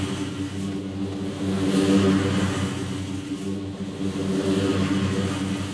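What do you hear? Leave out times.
Scag Cheetah zero-turn mower's engine running under load with the deck cutting grass, played sped up with its pitch kept natural.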